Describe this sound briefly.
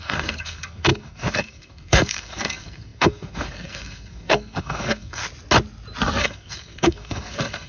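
A narrow-bladed digging tool being jabbed into dry, crumbly soil, digging out a small planting hole.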